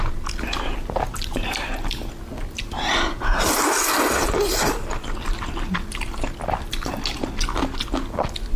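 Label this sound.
noodle slurping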